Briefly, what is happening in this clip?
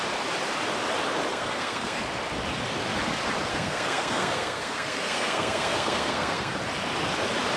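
Steady rushing of wind, even and unbroken, with no distinct events.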